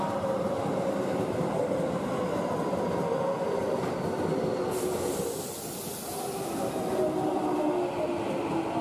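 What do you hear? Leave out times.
Keikyu New 1000 series electric trains moving through the station throat. First a four-car set rolls slowly with a steady motor hum and rapid wheel clicks over the rail joints and points.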